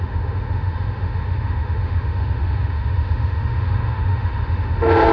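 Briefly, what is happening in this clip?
CSX freight diesel locomotive's air horn blowing four chords, long, long, short, long, the standard grade-crossing warning. A deep engine rumble runs beneath and drops away after the last blast, leaving a softer steady rolling noise of the passing train.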